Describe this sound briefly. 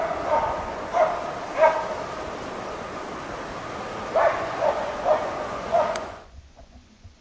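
Grey Norwegian elkhound baying at a moose it holds at bay.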